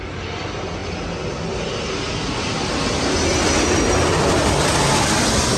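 An aircraft passing by: a rushing engine noise that swells to a peak about four and a half seconds in, then fades and cuts off suddenly.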